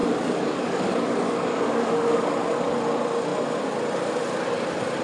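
NASCAR race trucks' V8 engines heard at a distance around the circuit: a steady engine drone that slowly fades as the trucks move away.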